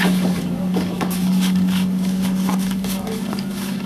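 Sheets of cardstock rustling and tapping faintly as they are handled and folded, over a steady low hum.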